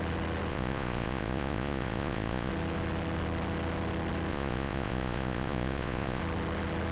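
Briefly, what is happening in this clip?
Rotec Rally 2B ultralight's two-stroke engine and propeller running steadily in flight, loud and close to the onboard camera, with no change in pitch.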